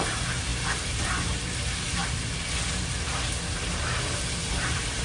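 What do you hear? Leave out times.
Wooden spatula scraping and stirring a thick ginger-garlic and spice paste frying in oil in a non-stick pan, with a low sizzle: the masala being fried down.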